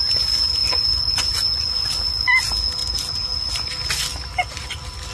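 A baby macaque gives a single short, high squeak about halfway through, with a fainter second squeak a couple of seconds later. A steady high-pitched whine sounds underneath and fades near the end.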